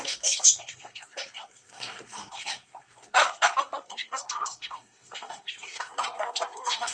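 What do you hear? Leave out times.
A flock of budgerigars chattering: a dense, continuous run of short chirps, clicks and warbles.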